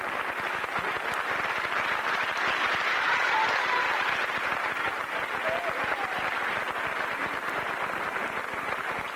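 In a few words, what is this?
audience applause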